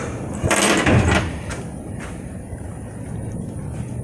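Trunk lid of a 1961 Chevrolet Impala being unlatched and opened: a sharp click right at the start, then a longer burst of noise about a second in.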